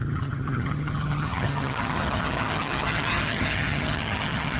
Soundscapes > Urban
Car passing Recording 29
Road, Cars